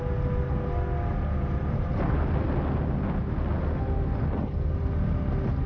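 Honda MSX125's single-cylinder engine and the rush of wind on the microphone while riding along a road at speed, the wind noise loudest in the middle. It cuts off suddenly near the end.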